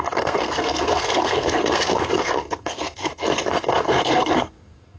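Fingertip rubbing and pressing soft chocolate into a thin plastic mould, a dense scratchy rustle of many short strokes that cuts off suddenly about four and a half seconds in.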